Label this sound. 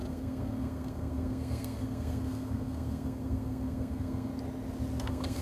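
hum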